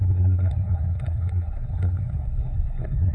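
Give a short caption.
Sport-fishing boat's engines running steadily, a loud low drone, with a few light knocks on the boat.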